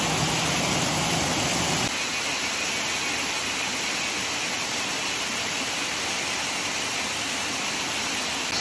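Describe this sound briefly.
Waterfall: a steady, loud rush of falling water that fills the whole range from low to high. Its loudness and tone change abruptly several times.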